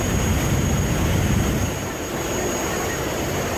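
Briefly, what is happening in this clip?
A fast boat's engine running steadily at speed under the rush of its churning wake.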